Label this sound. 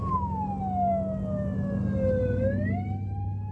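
siren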